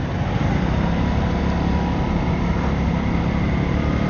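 Motorcycle engine running steadily while riding, a low even drone mixed with road noise.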